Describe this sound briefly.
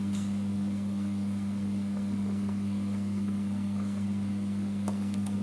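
Steady low electrical hum from a running appliance, even and unchanging, with a few faint ticks and scrapes of a spatula against a steel bowl.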